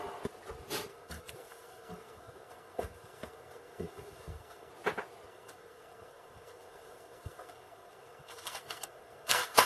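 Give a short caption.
Small plastic building bricks being handled and snapped together.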